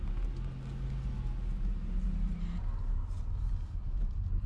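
Car driving, heard from inside the cabin: a steady low rumble of engine and road noise, with a hum that steps up in pitch about two seconds in.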